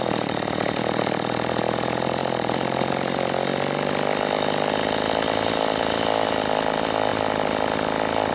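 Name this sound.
chainsaw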